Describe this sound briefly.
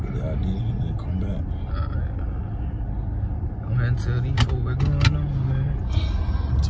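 Steady low rumble of a car heard from inside the cabin.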